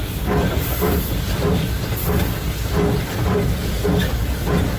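1875 Baldwin 4-4-0 steam locomotive INYO running, heard from inside its cab: steam hissing steadily over the engine's even working beat, about two to three strokes a second.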